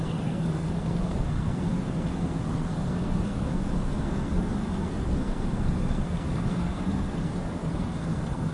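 Cirrus SR22T single-engine propeller aircraft running, a steady engine drone with a low rumble beneath it.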